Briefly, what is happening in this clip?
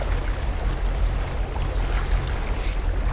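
Motorboat engine running steadily at slow trolling speed: a deep, even rumble with water rushing along the hull.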